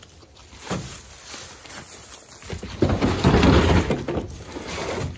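Footsteps rustling through dry fallen leaves, then a plastic cooler dragged out across a pickup truck's bed, a loud scraping slide lasting a couple of seconds from a little past the middle.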